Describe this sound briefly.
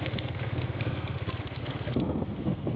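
Small motorcycle engine running steadily at a fast, even putter while riding along a rough dirt road, with some wind on the microphone.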